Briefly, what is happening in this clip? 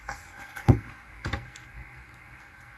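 Thin paperback book handled and opened by hand: a few soft taps and knocks.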